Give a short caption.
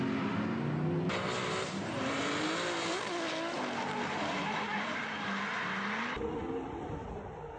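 Nissan Silvia S15 drift car, 2JZ-engined, driven hard: the engine revs up and down in repeated rising and falling sweeps while the tyres squeal and skid. Several short clips are cut together, some heard from inside the cabin.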